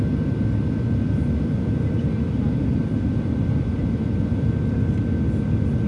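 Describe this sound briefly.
Steady cabin noise inside a Boeing 737-700 airliner in flight on approach, with its wing flaps extended. Its CFM56 engines and the airflow make a dense low rumble, with two thin steady tones, one mid-pitched and one higher, running through it unchanged.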